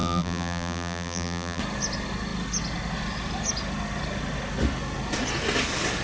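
Outdoor background noise: a steady low rumble with a few short high chirps over it and one brief thump about four and a half seconds in.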